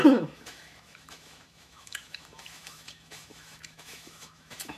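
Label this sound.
cough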